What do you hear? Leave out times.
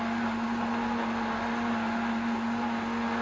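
Electric countertop blender running steadily, puréeing a watery mix of onion, lemon, salt, pepper and vinegar into a smooth marinade.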